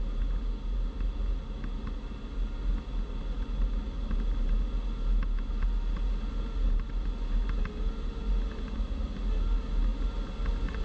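Steady rumble of air rushing past the canopy of a Grob G103 Twin Astir glider in flight, heavy in the low end, with a few faint clicks from the cockpit.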